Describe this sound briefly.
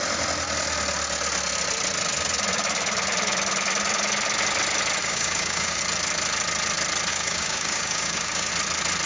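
Mitsubishi Canter 125 truck's diesel engine running, its injection pump just adjusted to cure hard starting.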